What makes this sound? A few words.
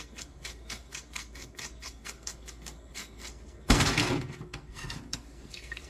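knife chopping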